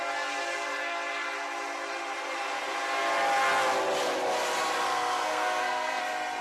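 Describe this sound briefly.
Freight train led by diesel locomotives (SD70ACe, ES44AC and AC4400) running fast, its air horn sounding long blasts that grow louder as it approaches.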